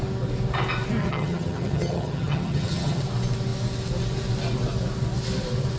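Vegetables sizzling on a hot teppanyaki steel griddle as they are pushed about with a metal spatula and fork, with a few clinks of metal on the plate about a second in and louder bursts of sizzle about three and five and a half seconds in. A steady low hum runs underneath.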